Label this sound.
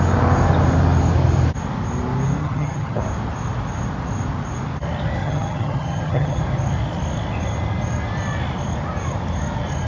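insect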